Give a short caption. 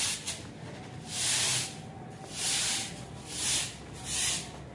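Soft grass broom sweeping a concrete floor.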